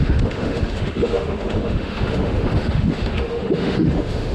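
Wind buffeting the microphone on an open boat, with water sloshing at the hull, a few small knocks, and a steady low hum throughout.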